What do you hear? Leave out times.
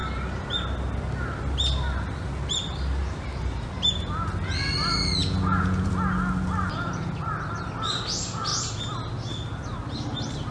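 Wild birds calling: many short calls repeated throughout.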